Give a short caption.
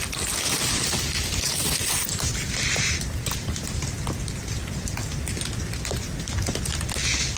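Dry leaf litter and forest-floor debris rustling and crinkling close by, with many small clicks and snaps, as porcini are handled and dug from the soil.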